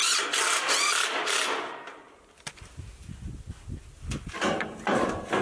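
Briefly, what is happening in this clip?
Metal roofing panels clattering and knocking as they are handled.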